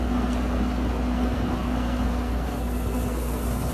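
A machine's engine running steadily, with a constant low rumble and a steady hum.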